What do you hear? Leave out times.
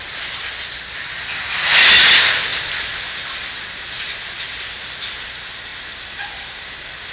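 Freight train of open-top hopper cars rolling past: a steady rushing noise of steel wheels on rail, with a few faint clicks.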